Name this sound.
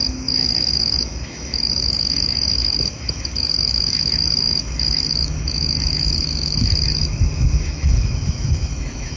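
cricket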